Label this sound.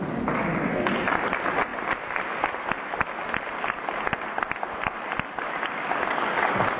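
applause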